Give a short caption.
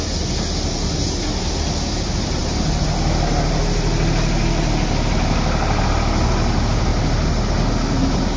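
Heritage passenger carriages rolling past on steel wheels.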